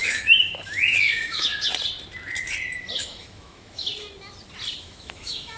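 Wild songbirds singing in the trees, a busy overlapping mix of quick high chirps and short trills.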